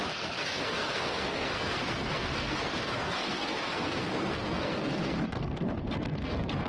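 Loud roar of wind rushing over the microphone, starting abruptly and holding steady with a deep rumble underneath; from about five and a half seconds in, a quick run of crackles and knocks joins it.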